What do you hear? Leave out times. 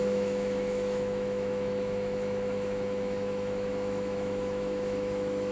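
Microwave oven running with a steady electrical hum, with a few faint pops from a bag of microwave popcorn cooking inside.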